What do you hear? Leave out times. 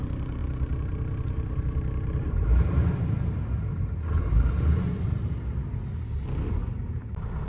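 MAN TGM 18.250 six-cylinder diesel idling steadily throughout.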